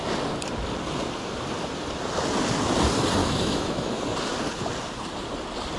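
Sea waves washing in, with wind on the microphone: a steady wash of noise that swells slightly about two and a half seconds in.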